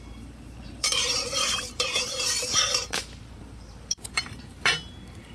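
Ingredients tipped from a bowl into hot mustard oil in an iron kadai: a sudden burst of hissing and spluttering about a second in, lasting about two seconds, then a few sharp clinks of the bowl against the pan.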